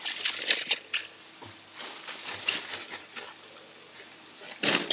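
Plastic zip-lock freezer bag of sliced carrots crinkling and rustling in the hands as it is squeezed and sealed, in short bursts with a louder one near the end.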